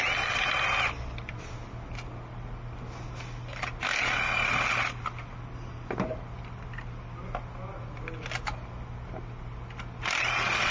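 A cordless power tool's motor whines in three bursts of about a second each as it spins spark plugs loose through a 5/8-inch spark plug socket on an extension. There is a single sharp metallic click between the second and third bursts.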